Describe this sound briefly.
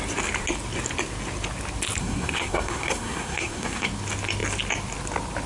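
Close-miked chewing of a toasted hot sandwich.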